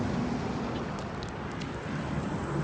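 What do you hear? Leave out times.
Street traffic: cars passing.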